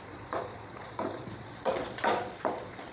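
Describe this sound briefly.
Cashew nuts, coconut pieces and raisins sizzling in hot ghee in a nonstick frying pan while being fried until brown, with scattered scrapes and clicks of a spoon stirring them.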